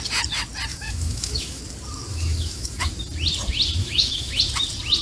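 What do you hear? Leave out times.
Birds chirping and calling in short, high notes.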